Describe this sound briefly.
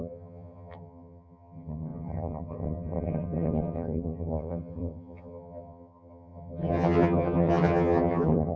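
A scuba diver breathing through a regulator underwater.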